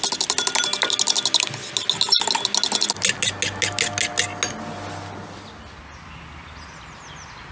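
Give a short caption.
Metal spoon stirring a thick sauce in a ceramic bowl.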